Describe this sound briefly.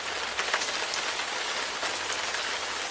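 Steady rain-like water noise.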